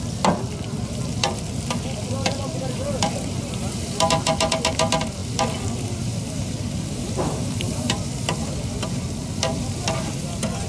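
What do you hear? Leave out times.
Cubes of bull liver sizzling on a large flat griddle while a metal spatula scrapes and clacks against the plate.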